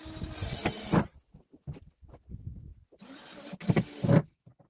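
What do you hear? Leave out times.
Cordless drill driving screws into wafer-board (OSB) wall sheathing.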